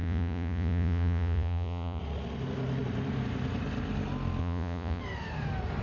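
Kenworth semi tractor's diesel engine running hard under load while pulling a weight sled, a loud low drone that weakens about one and a half seconds in as the pull eases off.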